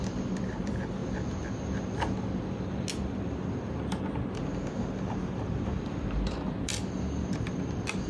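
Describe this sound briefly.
Small sharp clicks and taps of plastic camera parts and a small screwdriver being handled, about six scattered through, over a steady low hum.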